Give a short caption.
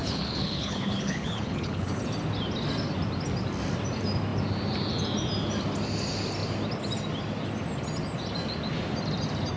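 LNER A4 three-cylinder Pacific steam locomotive working a train, a steady low rumble of exhaust and running gear with no separate beats picked out.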